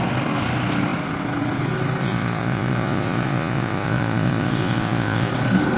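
Hitachi ZX70 crawler excavator's diesel engine running steadily while the machine's upper structure swings round on its tracks.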